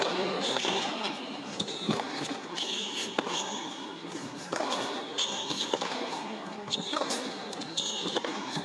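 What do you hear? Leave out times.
Tennis rally on an indoor hard court: sharp racket strikes and ball bounces at irregular intervals, with short high-pitched shoe squeaks on the court surface, over a steady arena background.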